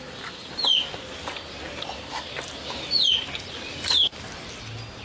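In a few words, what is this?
bird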